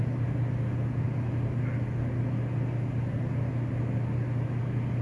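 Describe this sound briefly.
A steady, unchanging low machine hum, like a motor running, with no other events.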